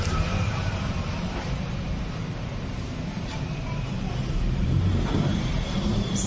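Steady low rumble of motor vehicle traffic, getting louder about five seconds in.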